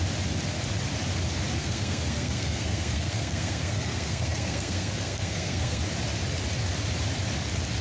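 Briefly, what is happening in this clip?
Sun-shower rain falling steadily: a dense, even hiss with a steady low rumble underneath.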